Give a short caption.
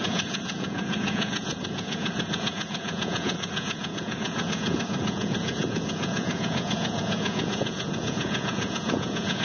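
Indian Railways passenger coach running at speed, heard from its open doorway: a steady rumble and fast clatter of the wheels and bogies on the track, with wind rushing past.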